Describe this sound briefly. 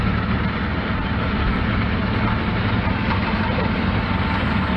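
Engine of a swather converted into a snowblower, running steadily, with a thin whine over it.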